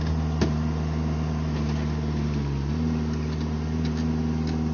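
Vermeer S925TX tracked mini skid steer's engine running steadily as it works the dirt, its pitch dipping briefly near the middle and then recovering. A sharp knock sounds about half a second in, with a few lighter clicks later.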